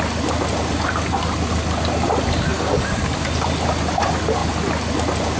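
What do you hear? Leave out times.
Small boat moving slowly over calm river water: water lapping and gurgling against the hull in many short irregular splashes, over a steady low hum.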